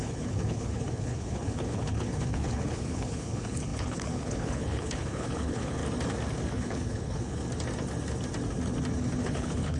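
Heavy thunderstorm rain with gusty wind, the wind rumbling low on the microphone; it swells about nine and a half seconds in.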